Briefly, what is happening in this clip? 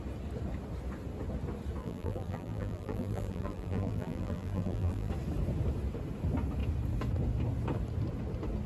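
Busy railway station concourse ambience: a steady low rumble with many scattered faint clicks.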